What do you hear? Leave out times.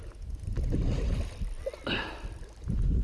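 Hooked carp splashing and churning the water near the bank, in irregular low sloshing surges.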